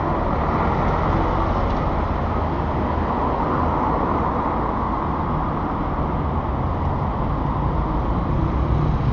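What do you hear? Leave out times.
City street traffic heard from a moving bicycle: a steady wash of car and motorbike engines and tyre noise.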